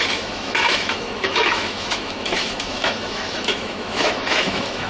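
Metal scoop digging into burning lump charcoal in a metal bucket: a run of irregular sharp clinks and scrapes of charcoal against metal, the loudest about a second in.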